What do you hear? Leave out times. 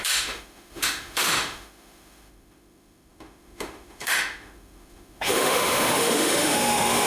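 Several sharp plastic clicks and knocks as parts of a Dyson V11 cordless stick vacuum are snapped into place.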